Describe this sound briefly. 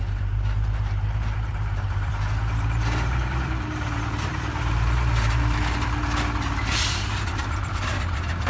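Dump truck engines running as the trucks drive past on a dirt track, with tyre and road noise.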